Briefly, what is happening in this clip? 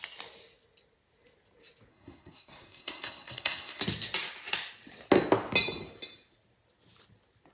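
Leatherworking tools being handled on a workbench.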